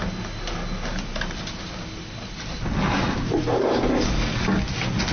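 Handling noise from unrolling foam weatherstrip gasket tape along a truck bed rail. A steady low hum runs through it; about halfway in, rustling starts, along with several light knocks.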